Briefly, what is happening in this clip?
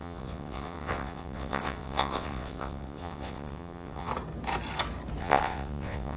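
Clear plastic container lids handled and set down while stickers are peeled and pressed onto them: irregular light clicks, taps and crinkles of thin plastic over a low steady hum.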